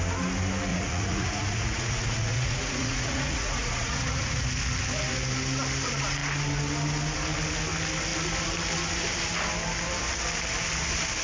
Fountains at Krynica-Zdrój, Polska - (648 BI) walk around fountains and further
Walk around fountains and further down the park.
Recorded with DPA 4560 on Sound Devices MixPre6 II.